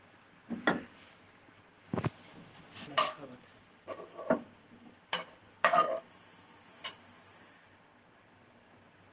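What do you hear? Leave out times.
Metal spoon clinking and scraping against a frying pan as scrambled egg is knocked out of it into a pot of fried rice.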